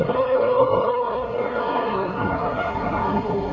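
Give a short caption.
Federal Signal 2001-SRN rotating civil-defense siren sounding a steady tone that fades briefly and returns as the horn turns.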